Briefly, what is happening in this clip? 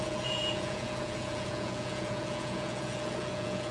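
JCB 3DX backhoe loader's diesel engine running steadily at road speed, heard from inside the cab, with a steady whine over the engine note.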